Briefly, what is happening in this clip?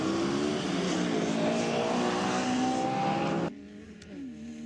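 BMW E36 320's straight-six engine revving hard, its pitch climbing and dropping back again and again through gear changes, with tyres squealing and skidding through the corners.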